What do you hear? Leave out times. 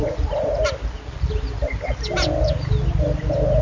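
Dove cooing faintly.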